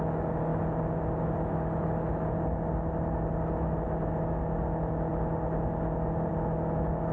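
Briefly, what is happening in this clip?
Motorcycle engine running at a steady cruising speed, a constant droning note that holds the same pitch throughout, over the rush of wind and road noise.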